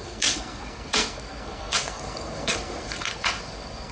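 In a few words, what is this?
hoe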